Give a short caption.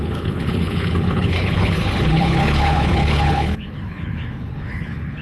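A motor vehicle running close by.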